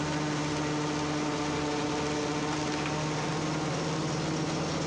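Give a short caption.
John Deere 720 tractor's diesel engine running steadily under load, pulling a Happy Seeder through straw stubble, with a constant rushing noise from the seeder working the straw. The engine note holds at one pitch throughout.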